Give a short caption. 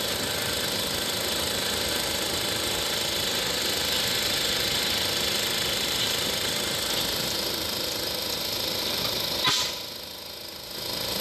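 Engine of a small railway locomotive running steadily while it hauls the wagon along the track, with a constant rattling clatter.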